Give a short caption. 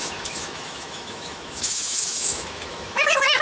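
Aerosol spray-paint can hissing as white paint is sprayed onto a truck's fender.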